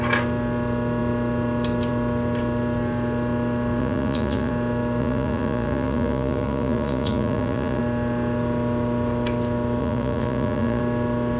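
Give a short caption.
Steady electrical mains hum.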